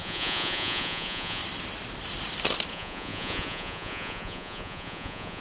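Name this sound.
peacock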